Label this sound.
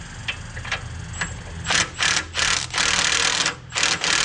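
motor hum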